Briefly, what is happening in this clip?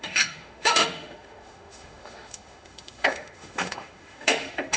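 Steel air-spring lower bracket clanking against the axle bracket as it is worked into position by hand.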